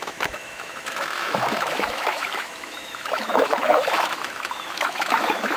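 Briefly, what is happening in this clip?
Canoe paddle strokes and the hull moving through calm lake water: water swishing and splashing in two long surges.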